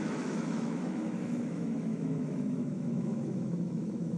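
Several auto-race motorcycles' 600 cc two-cylinder engines running together as a steady mix of engine tones while the pack circulates the track.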